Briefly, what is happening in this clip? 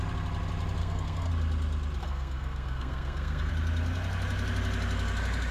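Pickup truck engine running as the truck drives on a gravel road, in three abrupt cuts.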